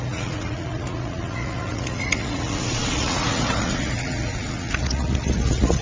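Street traffic noise under a steady low hum, with a vehicle passing about halfway through. Heavy irregular low rumbling comes in near the end.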